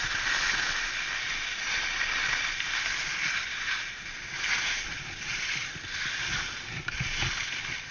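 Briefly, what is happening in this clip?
Alpine skis sliding and scraping over packed snow: a steady hiss that swells and eases with each turn.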